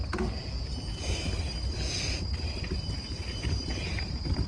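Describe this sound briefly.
Mountain bike being ridden over a dirt trail: a steady low rumble with a few sharp knocks as the bike goes over bumps.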